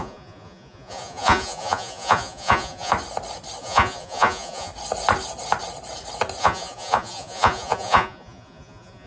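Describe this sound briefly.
Hand-held sharpening stone drawn along a steel knife edge in repeated scraping strokes. A few scattered strokes come first.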